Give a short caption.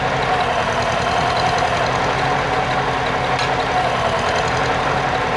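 Farmall Super C tractor's four-cylinder engine running steadily as it drags a blade through loose tilled dirt. The engine note sags briefly a few times as the load comes on.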